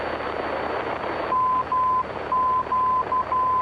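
VOR station's Morse code identifier for Morro Bay (MQO) coming through the aircraft's navigation radio audio over a steady hiss of static. About one and a half seconds in, a steady beep tone starts keying: dash-dash (M), a pause, then dash-dash-dot-dash (Q). This confirms that the radio is tuned to the right beacon.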